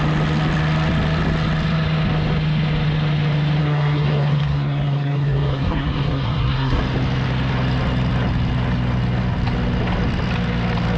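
Farm tractor engine running steadily under way, heard from the tractor's own seat, with a low, continuous exhaust note that sags slightly midway and comes back up near the end.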